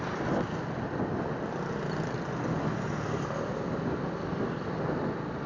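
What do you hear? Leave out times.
Suzuki Smash 115 motorcycle's single-cylinder four-stroke engine running on the move.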